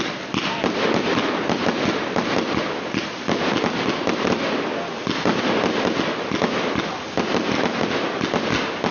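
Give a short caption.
Fireworks display.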